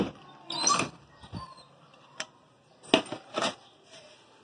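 Handling noise of objects being moved about: a sharp knock at the start, a short rattling clatter about a second in, and two more knocks a little after three seconds.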